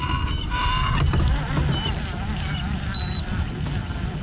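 A single sharp click from a baitcasting reel near the start, then a few short honking calls and scattered high chirps from birds.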